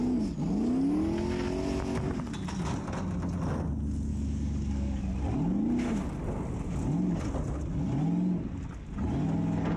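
Formula Offroad buggy engine, heard from on board, revving hard, its pitch surging up and dropping away again and again as the throttle is worked on the climb, with gravel clattering against the car.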